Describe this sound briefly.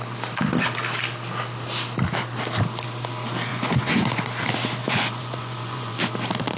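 Meatballs frying in butter in a skillet.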